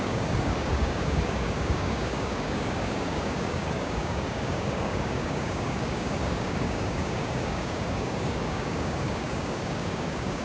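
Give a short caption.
Niagara River's class 6 whitewater rapids rushing in a steady, unbroken roar of churning water.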